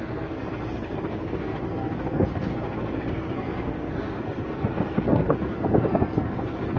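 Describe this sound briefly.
A ship's engine droning steadily under way, one constant hum beneath rushing water and wind, with a few brief louder gusts.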